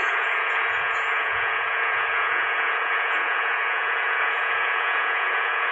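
Steady, even hiss of road and wind noise from a moving vehicle, unchanging throughout, with a faint steady hum beneath it.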